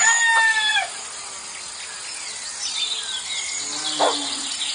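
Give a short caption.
Morning farmyard ambience.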